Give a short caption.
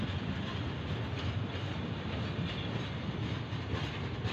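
Freight train of steel hopper wagons rolling steadily past: a continuous rumble of wheels on rail with many quick clicks and rattles as the wheels cross rail joints.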